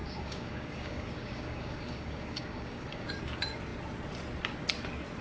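Close-up eating of crispy fried chicken: scattered short crunches, mouth clicks and light clinks over a steady low hum, the sharpest click about four and a half seconds in.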